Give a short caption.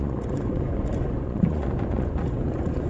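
Mitsubishi Pajero Mk2 driving over a rough, rocky dirt track, heard from inside the cabin: the engine's steady low drone with frequent clicks and rattles as the vehicle bumps along.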